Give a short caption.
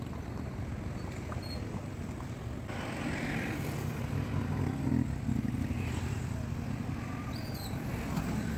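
Road traffic.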